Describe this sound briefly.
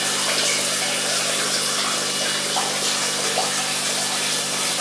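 Aquarium filter pump running steadily: a low mechanical hum with a constant wash of running water.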